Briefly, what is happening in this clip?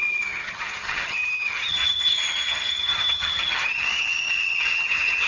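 Audience applauding.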